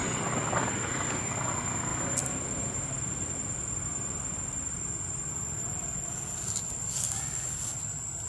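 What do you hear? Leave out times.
A steady, high-pitched insect drone from the surrounding forest, with a few short clicks.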